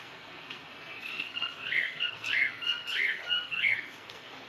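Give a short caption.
Caged pet birds chirping in three bouts of quick, short, high calls, with brief pauses between the bouts.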